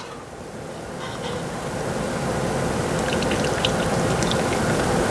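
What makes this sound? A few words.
frying pot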